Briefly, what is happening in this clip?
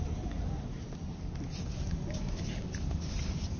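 Hands rubbing and scrubbing a wet cat's fur through a cloth wrap: scattered rustling and scratching over a steady low rumble.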